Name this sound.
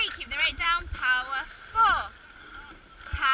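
coxswain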